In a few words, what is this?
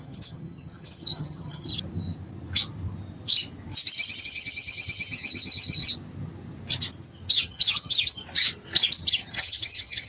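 songbird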